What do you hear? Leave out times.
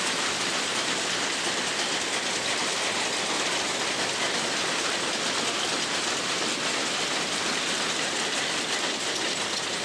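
Rapier looms running at full speed: a loud, dense, fast clatter that holds steady without a break.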